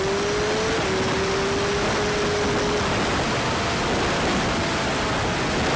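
Honda CG125 single-cylinder four-stroke engine pulling through two quick upshifts early on, then held at a steady note that sinks under a loud steady rush of wind about three seconds in.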